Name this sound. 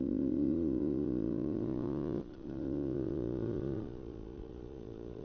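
motorcycle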